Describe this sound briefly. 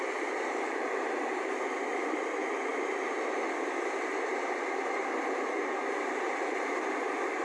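Excavator diesel engines running steadily, heard as an even, hissy drone with no distinct knocks.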